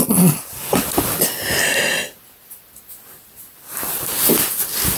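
A man's breathy laughter and snorts coming through a live stream's audio, with the sound cutting out completely for over a second midway.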